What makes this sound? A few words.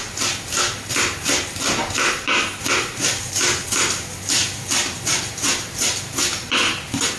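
knife chopping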